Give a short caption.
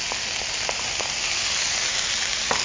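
Diced bell peppers and onions sizzling in hot oil in a skillet, a steady hiss with scattered small pops and crackles.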